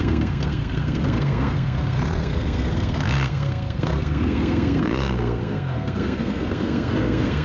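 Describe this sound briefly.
Husqvarna TE125 enduro motorcycle engine, heard from on the bike, revving up and falling back again and again as it is ridden.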